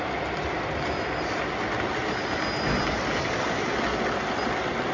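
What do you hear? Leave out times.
O gauge model trains running on a large layout, a steady rumble with a faint steady whine.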